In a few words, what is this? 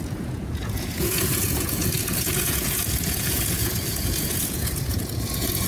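wax flakes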